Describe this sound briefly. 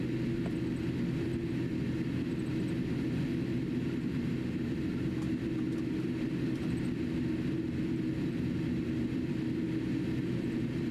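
Steady cabin noise inside a Boeing 787-8 airliner taxiing, its GEnx turbofan engines at low taxi power giving a constant low hum with a few steady tones.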